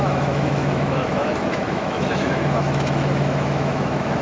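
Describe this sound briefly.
A motorboat engine running steadily, with a low hum under water and wind noise.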